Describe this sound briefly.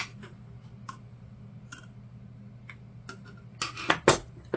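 Die-cast metal toy cap gun being unscrewed and taken apart with a screwdriver: scattered sharp clicks and clacks of small metal and plastic parts.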